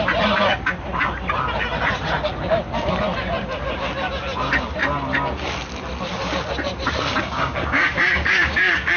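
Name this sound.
goose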